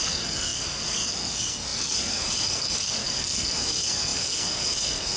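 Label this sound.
cricket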